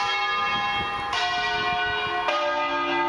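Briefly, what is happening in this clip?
Peal of five balanced, electrified church bells tuned D, F, G, A and C (Brighenti castings of 1847 and 1932, a De Poli recast of 1968), rung in the Bolognese 'doppio' style.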